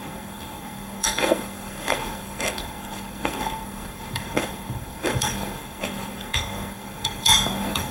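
Metal spoon clinking against a bowl as it scoops: a dozen or so light, irregular clinks, the loudest about seven seconds in.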